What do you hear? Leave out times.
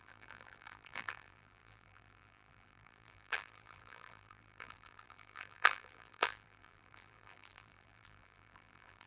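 Hard plastic toy parts clicking and tapping together as they are handled, in irregular scattered clicks.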